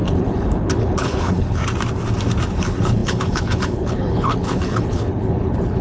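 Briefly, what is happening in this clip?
Steady low rumble inside a car's cabin, the engine running.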